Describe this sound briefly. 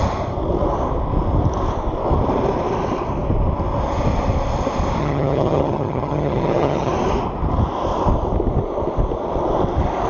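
Heavy wind noise on the microphone of a camera riding along on a fast downhill longboard, mixed with the steady rumble of the board's wheels rolling on asphalt.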